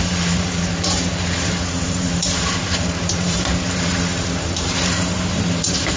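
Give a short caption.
Noodles being stir-fried in a wok: a utensil scrapes and clicks against the pan at irregular moments over a light sizzle, with a steady low hum underneath.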